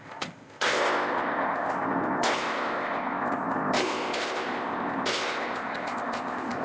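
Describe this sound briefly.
Automatic rifle fire in an indoor shooting range. A few separate shots come first.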